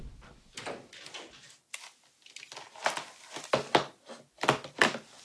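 A low thump at the start, then a run of irregular sharp clicks and knocks from hands working a laptop at an office desk.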